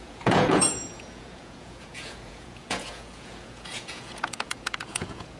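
Workshop handling noises: a short knock about half a second in with a brief high metallic ring after it, then a quick run of light clicks near the end.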